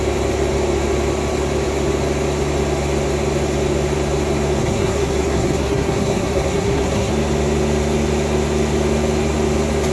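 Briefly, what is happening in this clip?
Steady machinery hum with a constant tone running through it.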